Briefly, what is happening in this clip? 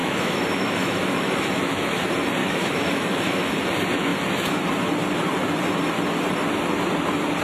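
Adult diaper making machine running continuously: a loud, even mechanical noise.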